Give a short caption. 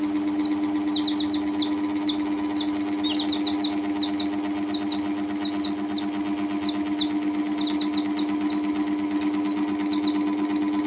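Baby chicks peeping.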